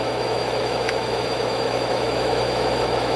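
Vitronics XPM3 820 reflow oven running: a steady machine whir with a low hum, with a faint tick about a second in.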